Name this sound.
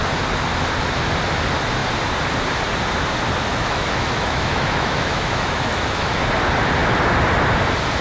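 wind noise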